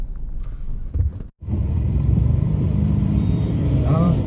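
Car driving, heard from inside the cabin: a steady low rumble of engine and road noise that drops out for an instant about one and a half seconds in and comes back louder. A sharp knock near the end.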